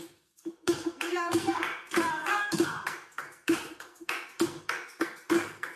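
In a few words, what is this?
flamenco footwork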